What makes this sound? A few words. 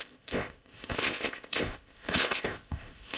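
slime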